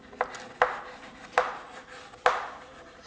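Chalk writing on a blackboard: a run of sharp taps, each followed by a short scratch, as the chalk strikes and drags across the board forming letters.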